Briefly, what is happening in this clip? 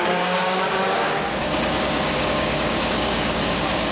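The Chevrolet big-block V8 of a 1971 McLaren M8F Can-Am car running.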